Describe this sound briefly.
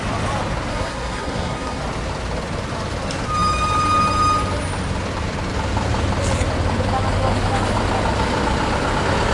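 Cars and trucks moving slowly in a queue, a steady engine rumble.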